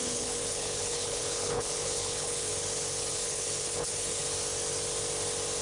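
Gravity-feed spray gun hissing steadily as it sprays a coat of paint over a car roof.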